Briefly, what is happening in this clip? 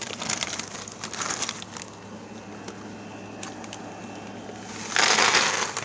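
A plastic snack bag of pretzels crinkling while hard mini pretzels rattle and crunch. Scattered clicks throughout.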